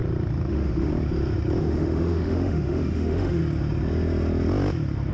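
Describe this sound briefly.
Racing quad's engine running hard, its pitch rising and falling with the throttle, with frequent short knocks and rattles from the machine bouncing over the rough dirt trail.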